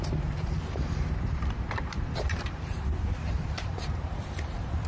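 Light clicks and rattles of a removed wheelchair footrest's plastic footplate and metal hanger being handled, over a steady low outdoor rumble.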